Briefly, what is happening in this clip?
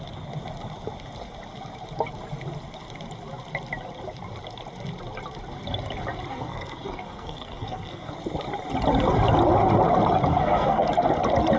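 Scuba diver breathing through a regulator underwater.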